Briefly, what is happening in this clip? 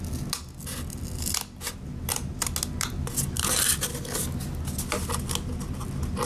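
Scissors snipping into the side of a paper cup, a run of short, irregular cuts and crackles of the stiff paper.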